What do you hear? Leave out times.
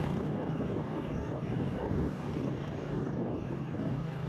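Car engine running at low speed.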